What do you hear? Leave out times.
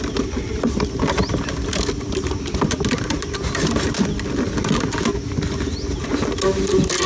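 Handling noise.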